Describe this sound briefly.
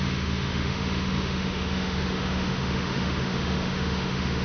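An engine idling steadily: a low, even hum with a pulsing low throb underneath.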